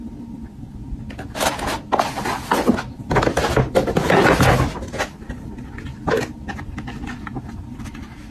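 Paper packaging being handled: a stiff paper shopping bag and cardboard boxes rustling and crinkling, in a run of bursts loudest about three to five seconds in, followed by a couple of light taps.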